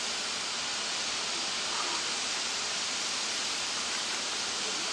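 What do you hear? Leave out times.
Steady hiss of steam from an NRZ class 16A Garratt steam locomotive standing in steam.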